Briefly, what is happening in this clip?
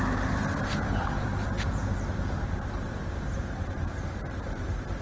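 A motor vehicle driving past on the road.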